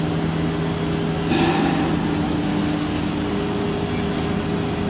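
Holztek CNC nesting router's equipment running: a steady mechanical hum with several held tones, and a brief louder rushing noise about one and a half seconds in.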